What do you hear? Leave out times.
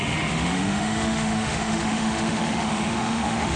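Honda Civic doing a burnout.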